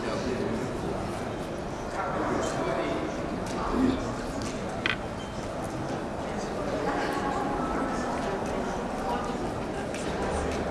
Brussels, European Parliament
A walk in the parliament, at the hemicycle then near the confluence sculpture.